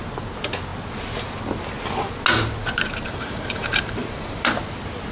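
A few sharp metal clicks and clinks of hand tools being handled at a forklift's front wheel hub nut and lock washer, the loudest about two seconds in.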